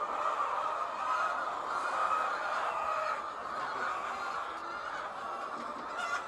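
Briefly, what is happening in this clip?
A large flock of laying hens clucking and calling together: many overlapping voices in a steady chorus.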